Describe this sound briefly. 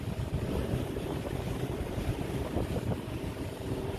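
Motorboat under way at speed on choppy river water: a steady engine drone with rushing wind and water.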